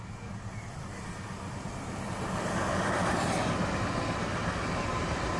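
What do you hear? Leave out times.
Bombardier Talent 2 (class 442) electric multiple unit passing close by.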